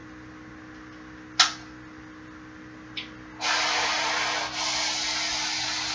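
A sharp click about one and a half seconds in, then a short hiss, then about three seconds of steady rushing hiss: a long lung draw through a 36 mm Obese Buddha RDA as its 24-gauge Kanthal coils fire.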